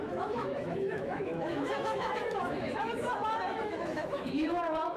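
Many people talking at once in a large room: overlapping conversations with no single voice standing out.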